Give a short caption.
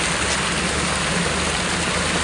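Water of a shallow stream running steadily over rocks, a constant even rush of noise.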